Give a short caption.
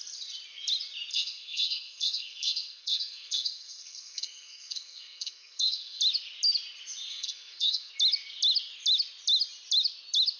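A small songbird singing a long series of short, high chirping notes.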